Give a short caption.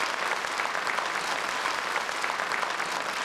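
A large seated audience applauding: a dense, steady clatter of many hands clapping.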